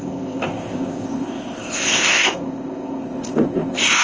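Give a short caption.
Red-hot leaf-spring steel blade being quenched in a water trough: short hissing bursts of boiling water and steam, four in all.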